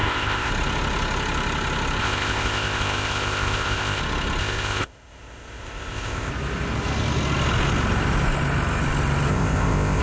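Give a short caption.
Massey Ferguson 6170 tractor's diesel engine running steadily while its forklift attachment unloads a plough. The engine note strengthens at times.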